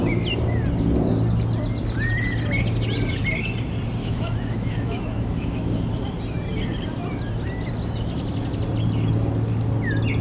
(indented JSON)
{
  "title": "Les Platières, Conjux, France - Clocher chapelle",
  "date": "2020-05-30 12:04:00",
  "description": "La sonnerie du clocher de la chapelle de Conjux après les 12 coups de midi. Au cours du tour du lac en vélo.",
  "latitude": "45.79",
  "longitude": "5.82",
  "altitude": "269",
  "timezone": "Europe/Paris"
}